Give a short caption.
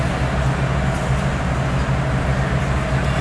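Steady low mechanical hum of a kitchen's background machinery, even throughout, with no distinct clinks or knocks.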